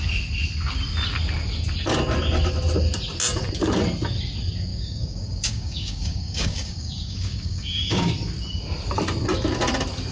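Steady high-pitched insect drone, with a few sharp knocks as durians are handled on a wooden table and a spring scale's metal pan; the loudest knock comes about two seconds in.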